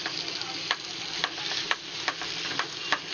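Masala chicken sizzling in a frying pan just after yogurt has been added, with a wooden spatula stirring it through. The spatula gives many short clicks and scrapes against the pan over a steady sizzle.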